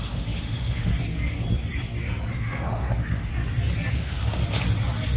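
A small bird chirping over and over, about two short, high, falling chirps a second, over a low steady rumble.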